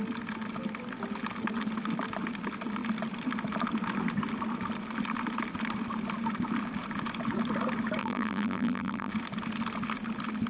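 Underwater sound on a coral reef: a steady low hum with dense, irregular crackling clicks.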